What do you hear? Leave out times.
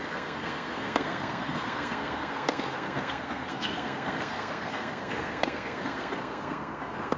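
Tennis balls struck by a racket on groundstrokes and bouncing on a hard court.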